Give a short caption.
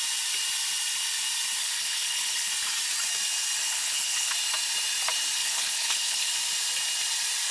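Electric power tool's motor running steadily with a high whine.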